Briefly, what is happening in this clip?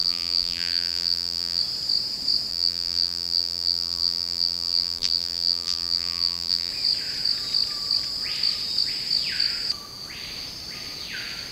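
Forest insects trilling in a steady, high, pulsing chorus.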